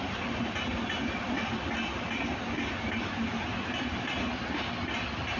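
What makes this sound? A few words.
passenger train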